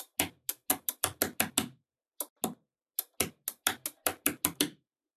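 Small blocks of magnetic balls clicking as they are set down on a hard tabletop and snap against one another: a quick, irregular run of sharp clicks and knocks, about twenty of them, stopping shortly before the end.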